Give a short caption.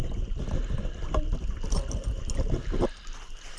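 Stream water sloshing and splashing, with scattered light clicks and metallic rattles of fishing tackle, while a hooked brook trout is played on the line.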